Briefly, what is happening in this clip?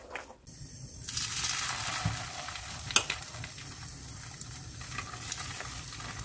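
Egg-and-glass-noodle (japchae) patties frying in oil in a nonstick pan.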